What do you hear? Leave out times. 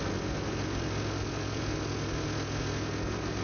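Bench grinder with a wire wheel running steadily, a low motor hum under a scratchy hiss that swells and fades as small metal parts are pressed against the spinning wire brush.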